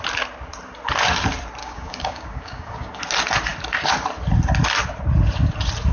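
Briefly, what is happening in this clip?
Wrapping paper being torn and crumpled off a gift box in a series of sharp rips and crackles.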